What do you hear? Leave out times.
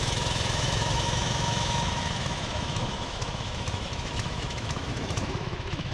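Briggs & Stratton 6.5 hp Intek OHV single-cylinder engine of a homemade mini bike running steadily under throttle while riding.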